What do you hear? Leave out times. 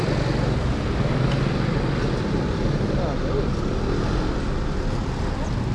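Steady city street traffic and road noise heard from a moving bicycle, with a dense low rumble of wind on the microphone.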